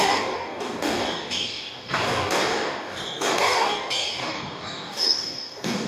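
Squash rally: the ball struck by rackets and hitting the court walls about once a second, each hit echoing in the court, with short high squeaks of players' shoes on the wooden floor.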